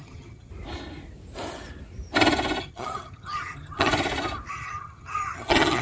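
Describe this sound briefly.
Crows cawing.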